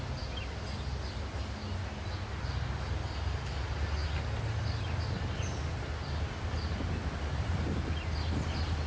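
A steady low engine drone that slowly grows louder, with small birds chirping over it again and again.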